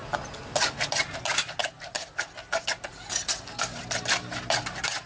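A pestle pounds food in a clay mortar: quick, irregular knocks, about four or five a second, starting about half a second in and stopping shortly before the end.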